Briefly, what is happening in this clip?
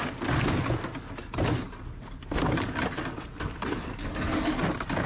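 A Huffy bicycle being set down and shoved onto a pile of wire shelving and other scrap in a mesh-sided trailer: several clattering metal knocks and rattles with scraping between them.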